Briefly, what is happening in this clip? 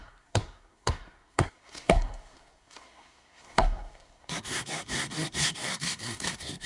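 Wooden stake being driven into the ground with a mallet.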